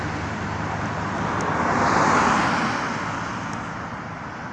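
Road traffic: a steady rush of tyre and engine noise that swells as a vehicle passes close by, peaking about one and a half seconds in, then fades.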